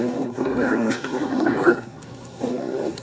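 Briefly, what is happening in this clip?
Boxer puppies play-growling in a string of short, rough growls as they mouth and tug at a person's foot and sandal.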